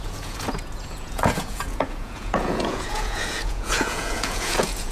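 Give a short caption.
Hand sounds of seasoning meat.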